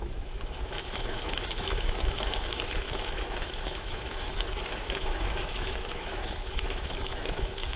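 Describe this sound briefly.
Wind buffeting the microphone while a Lauf Anywhere gravel bike is ridden hard along dirt single track, with tyre and trail noise underneath.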